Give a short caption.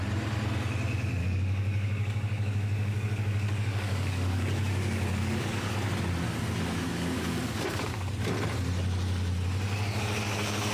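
Pickup truck driving on a wet dirt road, heard from inside the cab.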